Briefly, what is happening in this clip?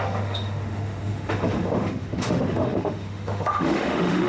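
Bowling-centre machinery behind the lanes: a steady low hum with irregular spells of clattering and sharp knocks from pins and pinsetter mechanisms.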